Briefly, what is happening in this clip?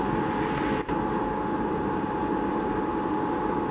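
Express passenger train's coaches rushing past at speed, with a steady clatter and rumble of wheels over the rails and occasional sharp clanks.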